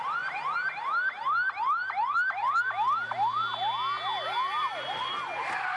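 Ambulance siren in a fast yelp, sweeping up in pitch about three times a second, its pitch sagging as the ambulance passes close by. The siren stops a little after five seconds in, leaving the noise of passing road traffic.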